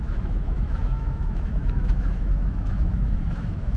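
Outdoor walking ambience: a steady low rumble of wind on the microphone, with faint, regular footsteps about every half second or so.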